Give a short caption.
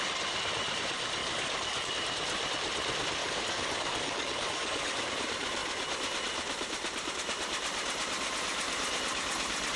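Kaman K-MAX helicopter's intermeshing twin rotors beating in a fast, steady chop while hover taxiing, with a high, steady turbine whine under it.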